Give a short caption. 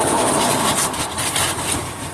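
Small plastic heater knobs handled and set down on a workbench board: a few light clicks and knocks over faint rustling.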